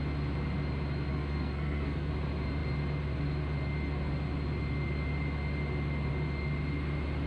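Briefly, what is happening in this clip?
Canadair CT-133 Silver Star jet's Rolls-Royce Nene turbojet running steadily in flight, with a low drone under a high steady whine.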